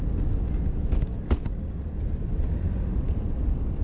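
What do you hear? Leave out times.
Cat stroller rolling along a city sidewalk: a steady low rumble from its wheels, with scattered clicks and rattles, over street traffic noise.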